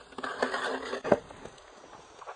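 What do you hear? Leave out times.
Hands-on food preparation: stretches of rubbing and scraping broken by a series of sharp knocks.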